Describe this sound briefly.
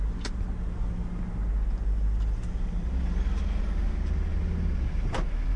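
Steady low engine and road rumble heard inside the cabin of a moving van, with a few brief sharp clicks.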